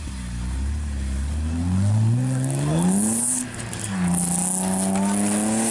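Rally car's engine revving hard as the car pulls out of a snowbank and accelerates away, its pitch climbing, dropping at a gear change about four seconds in, then climbing again. A hiss of wheelspin in the snow runs through the middle.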